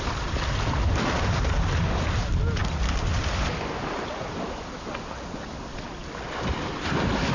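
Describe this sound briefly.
Sea surf washing on a beach, with wind buffeting the microphone.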